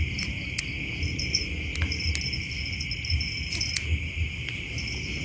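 Steady chorus of night insects, a continuous high trill with a second, higher chirping that comes and goes. Scattered light clicks and faint low thumps from the phone being handled as it moves through the grass.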